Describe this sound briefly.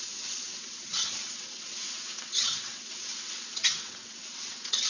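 Rice and vegetables being stir-fried in a steel wok: a steady sizzle, broken by frequent irregular scrapes and clacks of a metal spatula against the wok.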